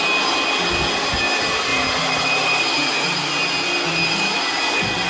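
Pet dryer blower running steadily at high power, a loud rush of air with a high whine, blowing water off a wet dog's coat.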